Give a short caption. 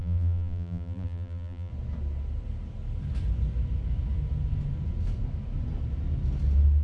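Inside the cabin of a 2019 Daewoo NEW BS090 city bus driving in traffic, its GL08P CNG engine giving a continuous low rumble that swells several times as it pulls away and eases off. A faint steady whine runs underneath, with scattered light clicks and rattles.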